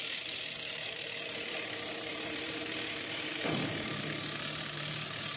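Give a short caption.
Guardian retractable-cable horizontal lifeline being hand-cranked: its ratchet clicks steadily and fast as the steel wire is wound in and tensioned.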